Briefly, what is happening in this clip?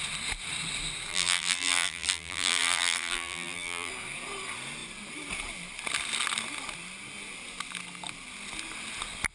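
Racing jet ski engine running hard, its pitch rising and falling as the throttle works over the chop, under a heavy rush of wind and spray on a helmet-mounted microphone. The sound dips out briefly several times.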